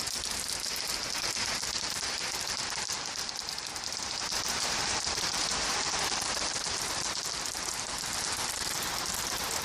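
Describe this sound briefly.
Steady rain falling, a dense patter of fine drops.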